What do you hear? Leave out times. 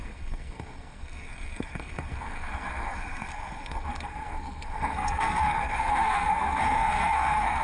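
Mountain bike rolling fast down a gravel singletrack, with wind rumbling on the camera microphone and small knocks from the tyres and bike over stones.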